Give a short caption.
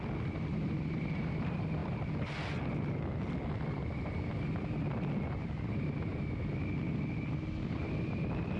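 Motorcycle ridden at a steady speed: heavy wind noise on the microphone over the engine's steady drone, with brief louder surges of rushing air a few times.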